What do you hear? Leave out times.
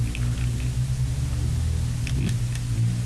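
Light handling of a clear acrylic stamp block pressed onto paper on a tabletop.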